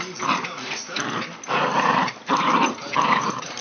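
Six-month-old Shetland sheepdog puppy growling in short repeated bursts, about two a second, while tugging on a cloth toy in play tug-of-war.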